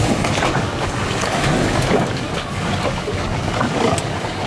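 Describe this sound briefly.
Wind buffeting the microphone over choppy sea water, with irregular splashes of water.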